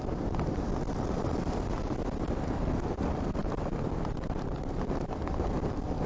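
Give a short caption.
Wind buffeting the microphone on a Royal Enfield motorcycle under way, with engine and road noise steady underneath.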